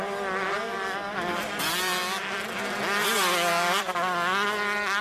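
Motocross bike engine revving hard, the pitch rising and falling repeatedly with the throttle.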